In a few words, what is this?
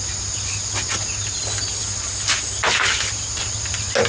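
chicken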